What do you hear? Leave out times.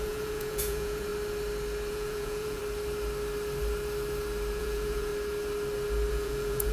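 MT-3103 bulb-socket fan heater running on its highest, 300-watt setting: its fan gives a steady, single-pitched whine over a low hum.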